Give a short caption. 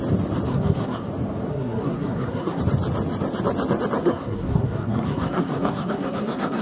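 Cardboard rubbing and scraping as it is handled, in several short spells of fast scratchy strokes.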